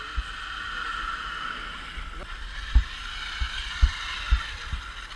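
Radio-controlled trucks driving on ice: a steady hiss with a faint whine running through it, broken by several low thumps in the second half.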